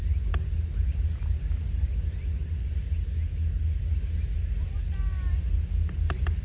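Shoreline evening ambience: a steady low rumble under a steady high hiss. A brief chirping call comes about five seconds in, and a few sharp clicks come near the end.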